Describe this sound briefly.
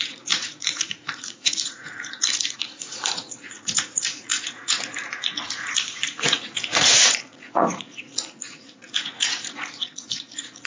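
Two kittens crunching dry kibble: a dense, irregular run of small sharp crunches and chewing clicks.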